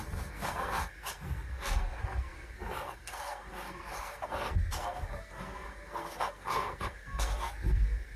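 Felt-tip marker drawing on paper in short, faint scratching strokes, with a few soft low bumps along the way.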